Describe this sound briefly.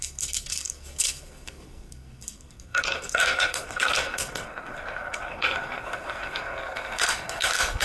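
Marbles clicking and rattling as they roll down a wavy wooden marble track and through a ribbed plastic pop tube into a toy vehicle.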